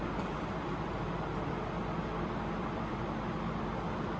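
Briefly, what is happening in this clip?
MTR K-train electric multiple unit standing at an underground platform, giving a steady hum with a low steady tone.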